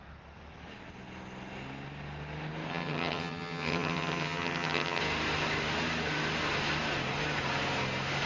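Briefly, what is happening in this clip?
Super farm class pulling tractor's engine heard from on board.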